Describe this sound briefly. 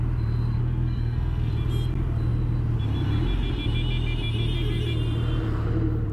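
Suzuki Hayabusa's inline-four engine idling steadily among idling street traffic at a standstill.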